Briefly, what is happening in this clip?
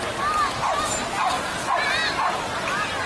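A small dog yipping.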